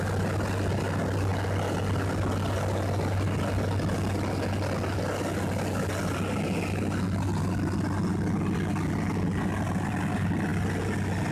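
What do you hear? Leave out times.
Bristell light aircraft's engine and propeller droning steadily in level flight, heard from inside the cockpit with a strong low hum and airflow noise.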